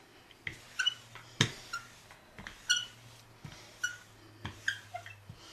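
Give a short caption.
Wooden handled rolling pin working cold pastry dough on a wooden board.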